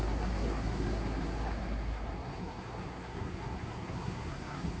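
Bulk tanker semi-truck's diesel engine rumbling as it drives past, loudest in the first second or two and then fading, over the steady noise of road traffic and motorbikes.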